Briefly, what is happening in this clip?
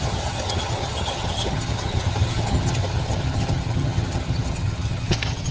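Model trains running on the layout: the whir of a model diesel locomotive's motor and its wheels on the rails.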